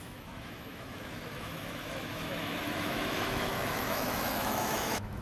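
Mercedes-Benz eCitaro battery-electric city bus driving toward the microphone: a steady rush of tyre and road noise that grows louder over about five seconds, then cuts off abruptly to a quieter outdoor background near the end.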